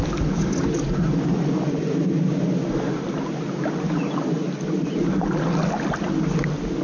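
A steady low rush of river water moving around a wading angler's legs, with wind buffeting the microphone for the first few seconds.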